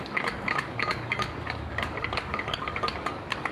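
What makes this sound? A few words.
hand tools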